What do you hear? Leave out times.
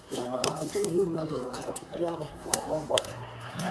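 Scattered clicks and knocks as scrap wood and ash are handled at the burnt-out fire under a steel drum.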